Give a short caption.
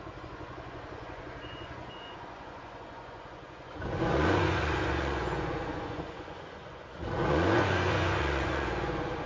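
Twin-turbo V8 of a Mercedes-Benz G500 4x4² through a BRABUS valve-controlled exhaust, revved in short throttle blips with a steady idle between them.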